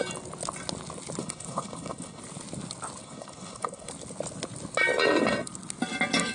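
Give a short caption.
Heavy cast iron lid of a cauldron lifted off with a metal lid-lifter hook with a ringing clank.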